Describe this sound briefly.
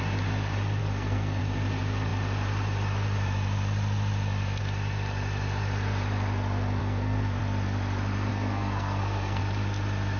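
Honda CB400SF VTEC Revo's 399 cc inline-four idling steadily through its stock exhaust.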